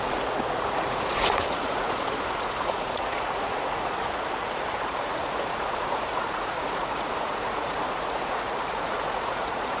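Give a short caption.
Steady hiss of rain falling on a pond.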